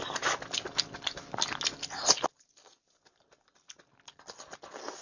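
Close-miked chewing of spicy seafood, with dense wet crunches and clicks of the mouth. About halfway through it cuts off suddenly, and only faint, sparse chewing clicks follow.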